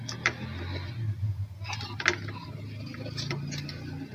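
A metal spoon tapping and scraping a few times while spreading sauce on toasted burger buns on a plate, over a steady low hum.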